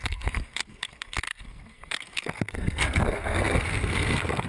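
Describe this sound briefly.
Breaking surf churning around a capsized sea kayak: water gurgling, sloshing and splashing against the camera, broken by many irregular knocks as the boat is tumbled and rolled.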